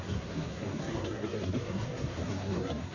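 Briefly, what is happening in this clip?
Narrow-gauge railway coach of the Furka cog steam railway rolling along the track, heard from an open window as a loud, steady rumble scattered with small clicks.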